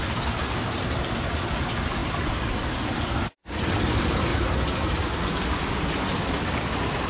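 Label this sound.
river water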